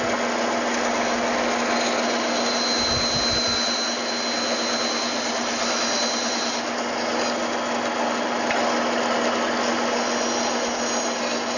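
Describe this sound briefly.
Bandsaw running and cutting through a thick wooden spoon blank as the underside of the bowl is sawn to shape. A steady motor hum sits under the sound of the blade in the wood.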